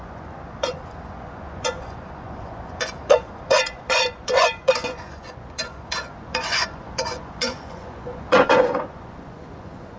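A metal utensil scraping and knocking against the inside of a metal cooking pot as fried mushrooms are scraped out: a run of sharp clinks with a short ring, sparse at first, then in quick clusters through the middle, ending in a longer scrape.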